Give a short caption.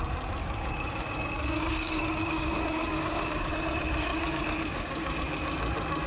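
Electric motor and gearbox of a radio-controlled crawler truck whining steadily as it drives, over a low rumble, with a few brief clicks.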